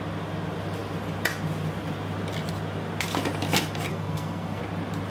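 Short rustling and clicking handling noises over a steady low hum, most of them in a cluster a little past three seconds in.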